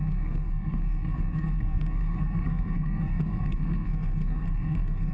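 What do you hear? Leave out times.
Steady, loud wind rumble on the microphone of a camera riding on a moving road bike, mixed with road and tyre noise.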